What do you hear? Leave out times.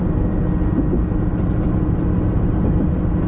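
Diesel railcar running steadily along the track: a constant low engine drone over the rumble of wheels on the rails.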